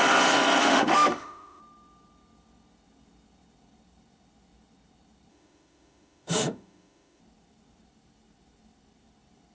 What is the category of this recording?
Sound effects > Objects / House appliances